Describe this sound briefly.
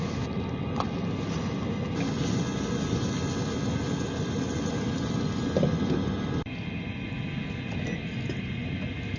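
Steady background hum and hiss of a kitchen, broken by a few sharp clicks and soft knocks of dishes and utensils being handled.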